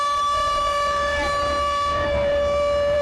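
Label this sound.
horn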